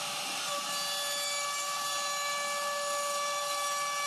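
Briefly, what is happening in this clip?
CNC router spindle carving a relief pattern into a wooden panel: a steady high whine over the hiss of the bit cutting wood. The whine's tones fade in and out as the cut changes.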